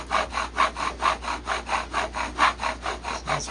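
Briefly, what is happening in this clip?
Eastern hemlock bow drill being bowed hard and fast.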